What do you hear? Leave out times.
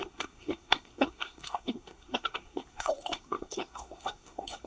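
Close-miked chewing of cooked snail meat.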